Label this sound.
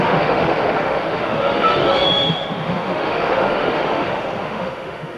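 steam train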